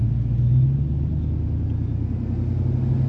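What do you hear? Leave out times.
A Peterbilt 520 McNeilus ZR garbage truck's engine running and growing steadily louder as the truck comes closer.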